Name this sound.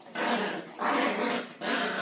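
dog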